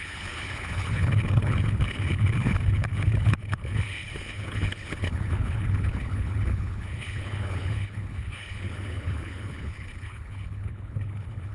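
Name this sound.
wind noise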